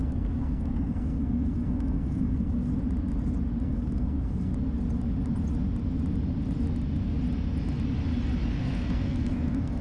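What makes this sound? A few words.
wind noise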